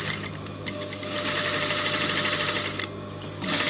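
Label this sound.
sewing machine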